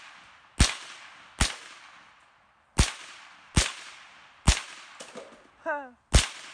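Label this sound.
rifle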